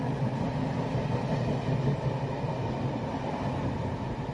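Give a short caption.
E500-series electric locomotive hauling thirteen Chu-Kuang coaches running through an underground station platform: a loud, steady rumble of wheels and motor hum, echoing off the station walls.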